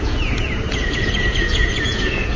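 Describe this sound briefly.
A bird chirping in three short bursts of quick notes, over a steady low background rumble.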